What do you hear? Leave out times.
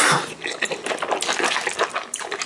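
Close-miked eating of Chapagetti black bean instant noodles and spicy kimchi: steady chewing and crunching.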